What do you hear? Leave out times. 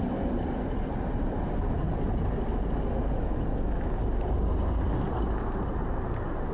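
Siemens Combino electric tram passing close by.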